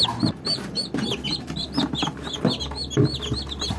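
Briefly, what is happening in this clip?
Newly hatched chicks peeping continuously in fast, high cheeps.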